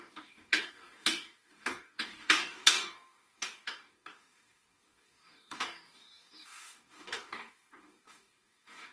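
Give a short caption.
Steel workpieces clinking and knocking as they are handled and set down: an irregular series of sharp metallic taps and clanks, some briefly ringing, with short pauses between.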